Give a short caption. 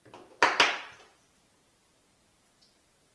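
Metal hand tool put down on a wooden workbench.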